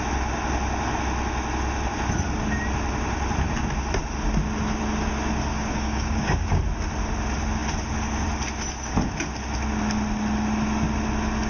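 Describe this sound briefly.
Crane Carrier garbage truck's diesel engine running steadily while the Leach rear-loader's hydraulic cart tipper and packer work, with a steady hydraulic whine that comes and goes and scattered knocks of plastic carts against the tipper.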